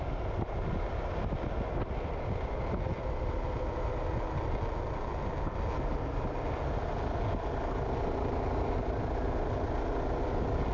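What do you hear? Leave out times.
Steady engine hum and road noise of a vehicle being driven, the engine's pitch drifting a little as it goes.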